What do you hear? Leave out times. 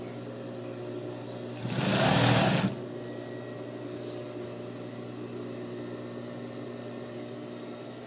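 Morita Special 547 zigzag sewing machine stitching a test seam through denim after being threaded.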